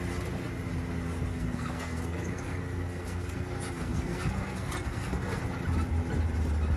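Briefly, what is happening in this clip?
Can-Am Maverick X3 side-by-side's turbocharged engine running while driving a rough trail, its pitch rising and falling with the throttle. Frequent short knocks and clicks sound over it.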